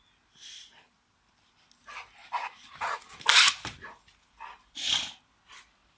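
A dog barking in play: a string of short barks starting about one and a half seconds in, the loudest near the middle.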